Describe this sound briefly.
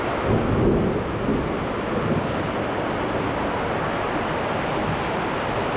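Heavy rain pouring steadily.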